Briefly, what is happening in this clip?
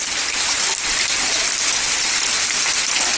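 Heavy rain falling steadily, an even hiss of many drops.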